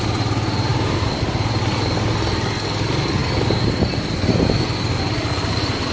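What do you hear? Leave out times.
Steady engine hum and road noise from a moving vehicle, with a thin, faint high whine running through it.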